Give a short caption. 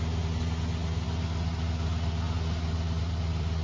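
Cessna 172's piston engine and propeller running steadily at constant power, a loud, even drone.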